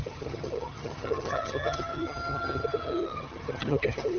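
Pigeons cooing repeatedly in an aviary. Over the cooing, a long, arched, drawn-out call from another bird runs from about one and a half seconds in to past the middle.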